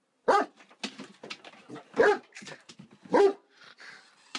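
Great Dane barking: three loud barks over about three seconds, with quieter short sounds between, fearful alarm barks at a small remote-control toy car.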